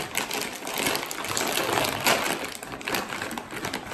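Plastic snack bag of chili crackers crinkling and crackling as it is pulled open by hand, a dense run of small rustles and clicks.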